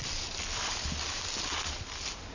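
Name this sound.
footsteps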